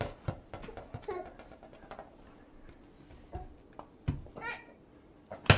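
A toddler babbling softly while handling a rubber play ball, with a few short knocks and a louder thump near the end as the ball is thrown onto the hardwood floor.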